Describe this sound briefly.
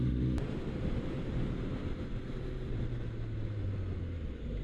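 Suzuki GSX-S1000's inline-four engine running as the motorcycle is ridden slowly, heard from the bike. Its note steps up and down in pitch several times.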